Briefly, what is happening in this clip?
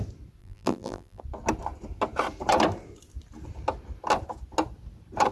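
Irregular clicks and taps of an adjustable wrench and a bolt being worked out of the throttle control plate on a garden tractor's plastic dash, with a few louder knocks among them.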